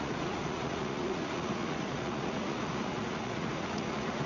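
Inside an R46 subway car running at speed through a tunnel: steady loud rumble and roar of steel wheels on the rails and the car's motors.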